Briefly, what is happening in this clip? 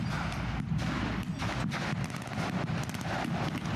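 Sustained reenactment gunfire: rapid, irregular cracks of blank-firing rifles and machine guns, many shots overlapping with no pause, over a steady low rumble.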